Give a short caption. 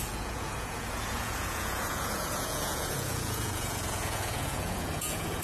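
Road traffic.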